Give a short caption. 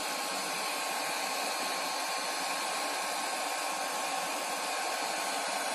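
Hair dryer running steadily, blowing hot air through a makeshift metal tube nozzle to heat a phone's LCD and soften its adhesive; a constant rush of air with a faint steady whine.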